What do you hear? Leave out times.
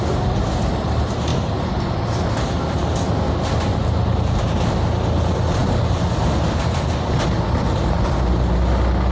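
Cabin ride noise of a New Flyer XD60 articulated diesel bus underway.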